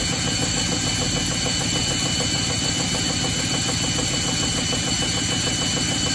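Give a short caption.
Baumatic washer-dryer running with a steady motor whine, building towards a spin with a heavy load of towels and rags in the drum.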